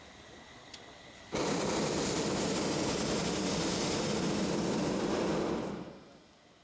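Hot air balloon's propane burner firing: a loud, even roar that starts suddenly about a second in, runs for about four seconds and dies away.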